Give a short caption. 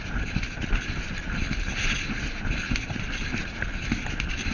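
Steady rumble and hiss of wind and movement on a moving camera's microphone, with a few faint clicks.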